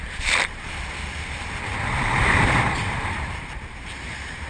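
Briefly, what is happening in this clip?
Wind buffeting the microphone and rough sea rushing past the bow of a boat running through heavy waves, rising and falling in gusts.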